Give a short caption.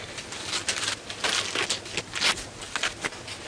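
Small plastic dog-care items being handled and sorted: rustling packaging and a series of light clicks and knocks as tubs and bottles are picked up and set into a wicker basket.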